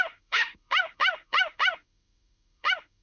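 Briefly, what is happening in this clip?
A small dog barking in short, high yaps, each dropping slightly in pitch: a quick run of seven.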